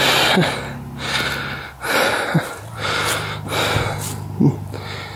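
A person breathing hard and audibly, in and out about once a second, out of breath from climbing a steep hill.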